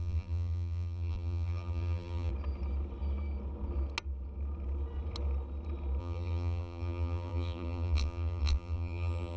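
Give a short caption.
Riding a motorcycle through city traffic: heavy wind rumble on the microphone over the running engine and passing traffic.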